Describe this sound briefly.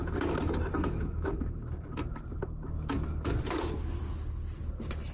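Hands fitting a new contactor back into an HVAC control panel and pushing wire terminals onto it: irregular clicks, taps and rustling of wires and metal.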